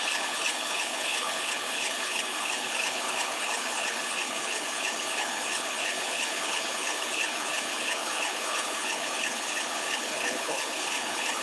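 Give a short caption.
Single-screw snack food extruder running steadily in production, a mechanical whir with a fast, even ticking over it.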